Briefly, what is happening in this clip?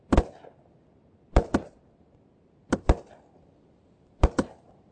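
Racoon 'Raging Willow' 200-gram fireworks cake firing shot after shot.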